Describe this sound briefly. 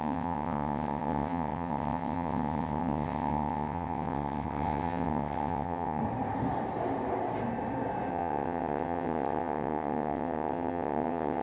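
Interior running noise of an SMRT C151 train moving through a tunnel: a steady, loud rumble of wheels on rail and running gear.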